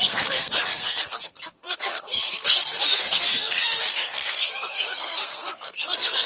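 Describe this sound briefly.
A flock of silver gulls calling close to the microphone.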